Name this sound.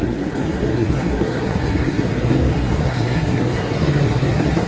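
passenger train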